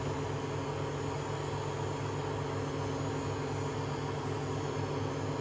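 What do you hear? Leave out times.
Hotpoint Aquarius WMA32 washing machine on a test spin, its empty drum spinning at a steady speed with a constant motor hum and a few held tones.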